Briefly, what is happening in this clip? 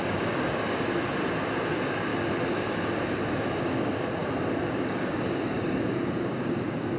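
Jet engines of a UPS Boeing 747 freighter running as it taxis, a steady whooshing roar with a low hum.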